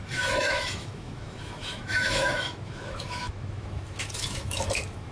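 A wooden spoon stirring sesame soy-milk broth in a pot, scraping along the pot's bottom in two strokes about two seconds apart, the pot ringing faintly with each. A few short light clicks near the end.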